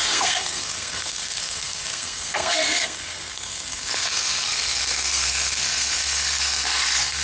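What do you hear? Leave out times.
Beef and vegetable stir-fry sizzling on a propane flat-top griddle as sauce is poured over it, with a metal spatula scraping and tossing the food in several short strokes.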